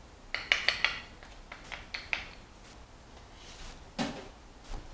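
A metal spoon clinking against a stainless steel mixing bowl: a few light, ringing taps in two quick clusters in the first two and a half seconds, then a duller knock about four seconds in.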